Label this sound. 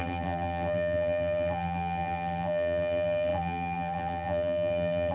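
crossing alarm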